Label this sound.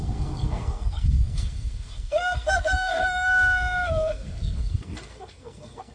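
rooster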